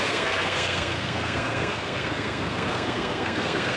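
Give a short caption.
Sea surf washing onto a sandy beach.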